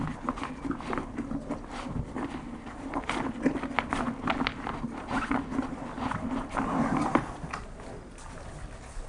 Punnetts Town, UK - Lizzie and Betty (cows) eating from bucket
Early morning feed for two cows (Lizzie and Betty) in farm building bottom yard. Concentrating on the mother Lizzie with Betty eating from another bowl. Good squeaks from tongue trying to get the very last food! Tascam DR-05 internal microphones.